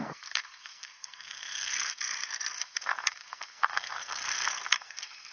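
Small hacksaw cutting through PVC pipe: the blade rasps back and forth in a few runs of strokes with short pauses between them.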